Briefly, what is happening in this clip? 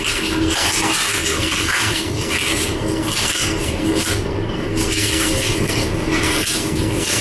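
Plastic wrap and cardboard packing crinkling and rustling in irregular bursts as they are handled and pulled off a new bicycle, over a steady low hum.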